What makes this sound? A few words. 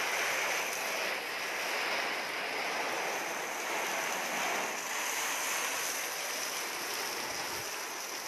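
fire hose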